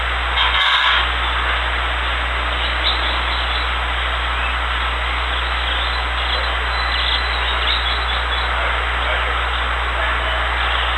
Santa Marta (Distrito Turístico Cultural E Histórico), Magdalena, Colombia - Mirando la avenida escuchando el Mar
Soundscape de cuando vivía en Santa MArta